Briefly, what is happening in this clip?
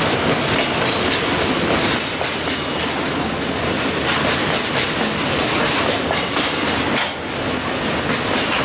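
Freight train's open-top wagons rolling past close by.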